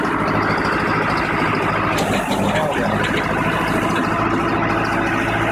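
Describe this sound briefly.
Mahindra Arjun Novo 605 DI tractor's diesel engine running steadily while driving the front loader, its boom raised.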